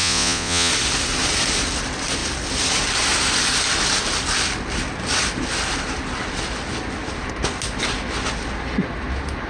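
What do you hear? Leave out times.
Scattered sharp clicks and taps of metal tongs on the grate of a gas stove as poblano peppers are turned over the open flame, over a steady low hiss.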